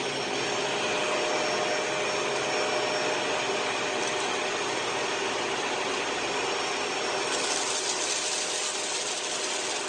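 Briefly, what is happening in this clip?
Dyson DC41 Animal ball upright vacuum cleaner running steadily, its motor and brush roll giving a constant whine.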